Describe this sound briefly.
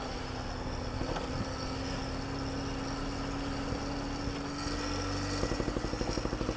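Motorcycle being tow-started in gear behind a car: a steady rumble of engine and road noise.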